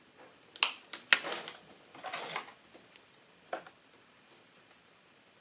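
A few sharp clicks and clatters of small hard objects being handled, with short rustling stretches in between.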